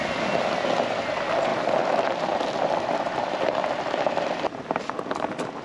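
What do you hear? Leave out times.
An engine running: a few clicks.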